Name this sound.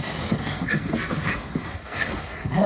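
dog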